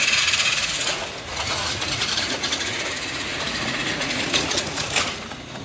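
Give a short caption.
Radio-controlled toy monster trucks' motors whining in repeated bursts, the pitch rising each time they speed up and cutting off when the throttle is released.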